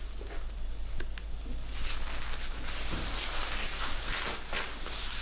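Close, irregular rustling and scuffing from a racing pigeon being handled: the wing spread and the bird moved from hand to hand.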